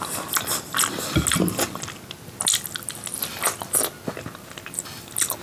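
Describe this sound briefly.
Close-miked eating sounds of rice and dal eaten by hand: wet chewing and lip smacking, with irregular crunches and bites.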